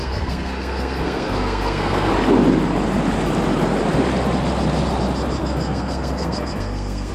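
River water rushing and splashing around an inflatable kayak as it runs down a small cascade, loudest about two to three seconds in.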